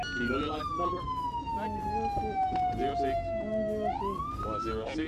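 Police siren wailing: a long, slow fall in pitch, then a quick rise again about three and a half seconds in, with voices underneath.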